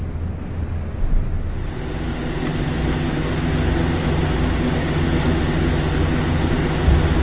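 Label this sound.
machine hum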